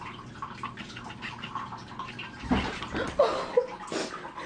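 Water splashing and sloshing, with several louder splashes near the middle and a short cry about three and a half seconds in.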